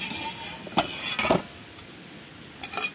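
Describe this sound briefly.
Stainless steel camp cook pot and lid being handled.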